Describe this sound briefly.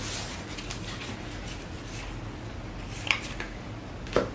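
Trading cards being handled and set down on a playmat: a soft rustle.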